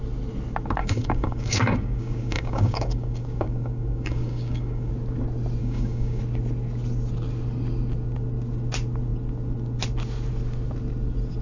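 Scattered sharp clicks and snips of small hand tools working on a through-hole circuit board, the loudest about one and a half seconds in, over a steady low hum.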